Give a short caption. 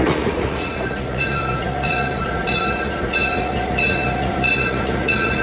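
A passenger train passing.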